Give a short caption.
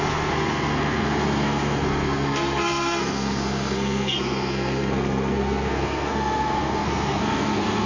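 Heavy trucks' diesel engines running as they pass through a mountain bend.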